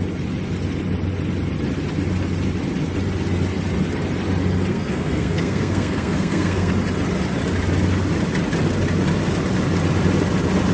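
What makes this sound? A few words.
combine harvester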